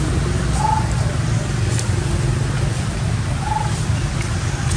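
A bird's short call, a single note repeated twice about three seconds apart at the same pitch, over a steady low rumble.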